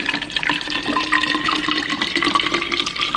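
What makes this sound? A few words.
water pouring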